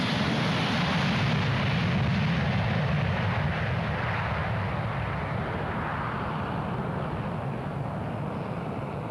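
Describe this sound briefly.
A fast train passing through a station.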